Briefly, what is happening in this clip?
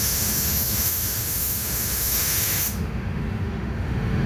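Air spray gun hissing steadily as it lays a coat of white ground-coat paint onto a car body.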